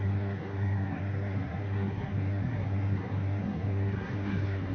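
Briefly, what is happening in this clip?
Steady low mechanical hum with a fainter higher tone held above it, over a wash of machine noise.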